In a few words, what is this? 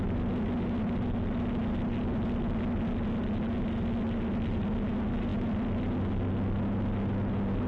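motorcycle engine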